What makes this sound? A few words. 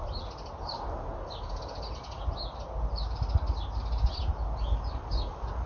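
bird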